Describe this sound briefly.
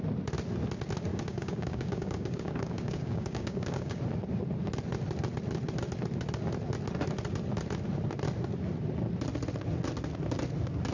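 Daytime fireworks display: a dense barrage of aerial shell and firecracker bangs.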